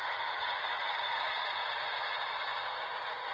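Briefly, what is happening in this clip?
HO scale Delaware & Hudson Alco PA model diesel running along layout track: a steady scraping, rattling clatter of its wheels and drive.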